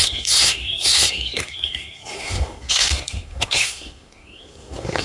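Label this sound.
footsteps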